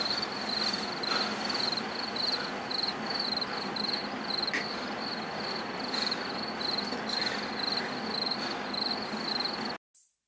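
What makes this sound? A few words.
cricket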